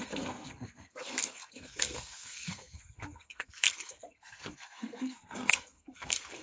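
Water sloshing and slapping against a boat's hull, with irregular sharp knocks about once a second.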